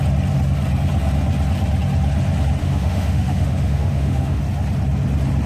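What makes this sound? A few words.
boat engine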